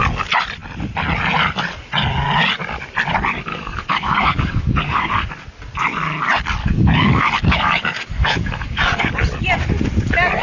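Black dog barking over and over in short, quick bursts at a cat held up out of its reach.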